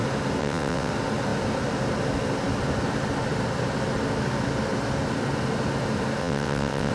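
Steady wind noise rushing on the microphone, with a faint low hum underneath.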